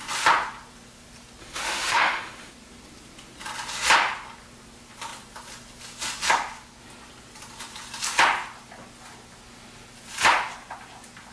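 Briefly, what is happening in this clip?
Chef's knife chopping a pile of diced red onion on a plastic cutting board.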